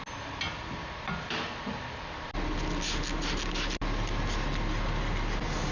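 Small metal brake parts handled and rubbed with grease, with a few light clicks, then a steady hiss of an aerosol can spraying about five and a half seconds in, over a workshop hum.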